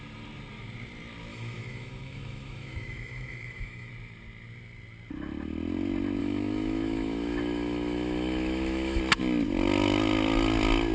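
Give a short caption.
Yamaha 125 dirt bike engine running under throttle.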